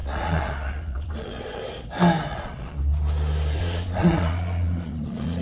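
A man breathing hard, blowing air out through pursed lips again and again, with short whimpering sounds between the breaths: trying to cool a mouth and throat burning from extremely hot chicken.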